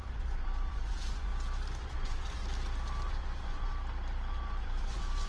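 Truck's reversing alarm beeping steadily, about four beeps every three seconds, over the low, steady rumble of its running engine as it backs up.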